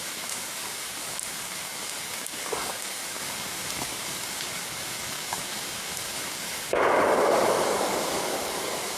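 Wood campfire crackling with a few small pops, then about seven seconds in a sudden loud crack followed by a rush of noise that dies away over a couple of seconds.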